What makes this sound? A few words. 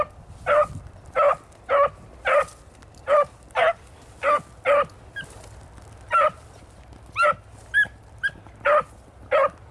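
dog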